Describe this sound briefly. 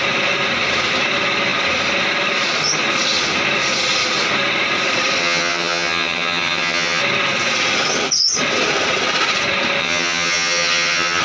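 Wood lathe running steadily while a hand chisel cuts into the spinning wooden blank, a continuous scraping whine of tool on wood.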